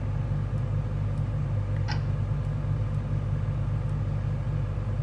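Diesel engine of a Lonking CDM6225 excavator running steadily, heard from inside the cab as a constant low hum, with a few faint clicks.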